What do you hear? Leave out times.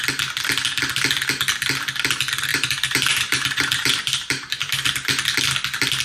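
Fast continuous typing on a dnworks SBL custom mechanical keyboard fitted with linear black switches on an aluminium plate and TX stabilizers.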